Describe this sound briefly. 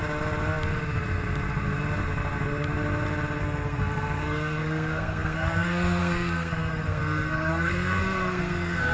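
Arctic Cat Firecat F6 snowmobile's two-stroke twin engine running under way.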